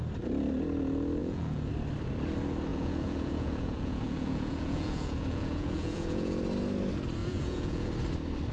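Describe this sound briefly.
Dirt bike engine heard onboard, revving up and down as it is ridden hard.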